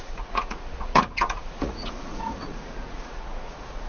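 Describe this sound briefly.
Metal door latch on a truck's box body being flicked off and the door handled: a few sharp clicks and knocks over a steady rushing noise.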